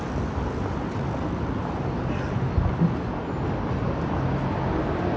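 City street ambience: a steady hum of traffic, with two brief thumps about two and a half seconds in.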